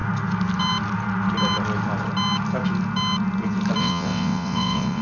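Patient monitor beeping at an even pace, a bit faster than once a second, each beep a short multi-tone bleep, over a steady low drone.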